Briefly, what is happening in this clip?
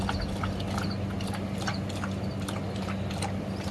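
Two dogs lapping water from a rubber tub.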